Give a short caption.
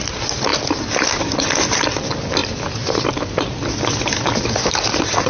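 Close-mic chewing of a soft chocolate-filled mochi whose filling holds crisp chocolate pearls, heard as scattered, irregular sharp mouth clicks and small crunches.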